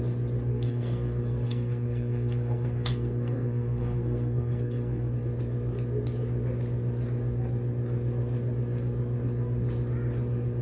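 Scattered soft clicks and wet smacks of bare fingers picking flesh off a banana-leaf-wrapped grilled tilapia, and of closed-mouth chewing. A steady low hum runs under them and is louder than they are; the sharpest click comes about three seconds in.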